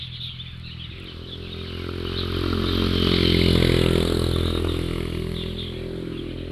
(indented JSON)
{
  "title": "北竿大道, Beigan Township - Birdsong",
  "date": "2014-10-13 12:08:00",
  "description": "Birdsong, Traffic Sound",
  "latitude": "26.22",
  "longitude": "119.99",
  "altitude": "79",
  "timezone": "Asia/Taipei"
}